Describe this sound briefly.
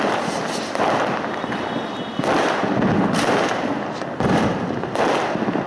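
Fireworks and firecrackers going off all around in a continuous barrage of dense, overlapping bangs and crackles with no pause.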